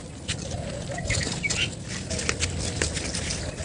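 Light rustling with scattered small clicks and snaps of Malabar spinach vines and leaves being picked by hand, with a few faint wavering calls in the background.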